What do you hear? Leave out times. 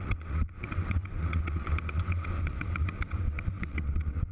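Motocross bike engine revving up and down as the rider accelerates and shifts, heard close up from the bike. A steady low rumble runs underneath.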